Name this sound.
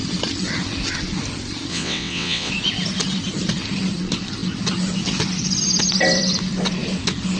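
knife digging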